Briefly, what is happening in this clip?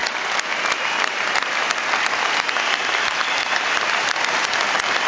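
Large stadium crowd applauding steadily: a dense, even wash of many thousands of hands clapping.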